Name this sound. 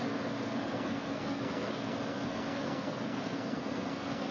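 fire truck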